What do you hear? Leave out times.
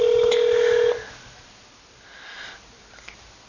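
Telephone ringback tone of an outgoing call, heard from the phone's speaker: three steady rings.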